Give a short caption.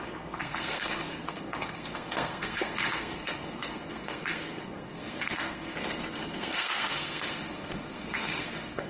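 Paper of an Amazon mailer envelope crinkling and rustling in irregular crackles as it is picked at and pulled open by hand.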